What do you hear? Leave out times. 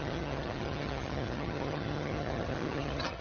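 Factory machinery running with a steady low hum over broad mechanical noise.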